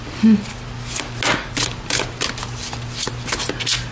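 A deck of tarot cards being handled and shuffled by hand: from a little over a second in, a quick irregular run of sharp card clicks and snaps.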